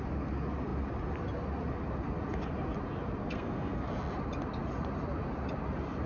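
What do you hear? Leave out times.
Steady airliner cabin noise in flight: an even rush with a strong low rumble.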